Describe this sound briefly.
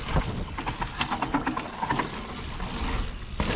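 Specialized Demo Expert 2020 downhill mountain bike ridden fast down a dirt trail: a steady rush of tyres on dirt and wind, broken by frequent knocks and rattles of the bike over bumps.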